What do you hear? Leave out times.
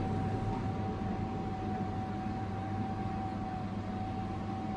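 Pesa Swing 120Na low-floor tram running along the line, heard inside the passenger saloon: a steady rumble of the running gear with a constant whine held at one pitch.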